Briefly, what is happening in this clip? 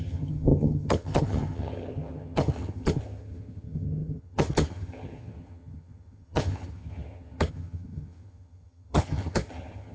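A 'Bloody Mary' consumer firework battery (cake) firing shot after shot.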